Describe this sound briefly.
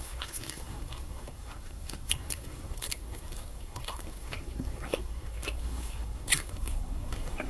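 A person chewing food close to a clip-on microphone, with irregular soft mouth clicks throughout.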